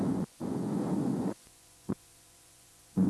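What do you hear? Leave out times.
Jet airliner cabin noise during the descent to landing: a low rumble that comes and goes in uneven chunks, cutting in and out abruptly, over a faint steady hum.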